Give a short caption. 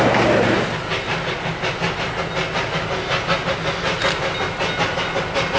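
Carriages of the Puffing Billy narrow-gauge train rolling past close by, wheels clacking over the rail joints.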